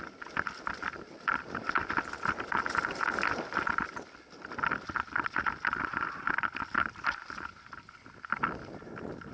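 Mountain bike rattling over rough singletrack: a fast, irregular run of knocks and clicks from the bike and the rider's gear, with a faint steady high whine underneath. The knocks thin out near the end.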